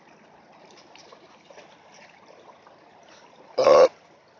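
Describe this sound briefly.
Shallow creek water running over a gravel bed, a faint steady trickle.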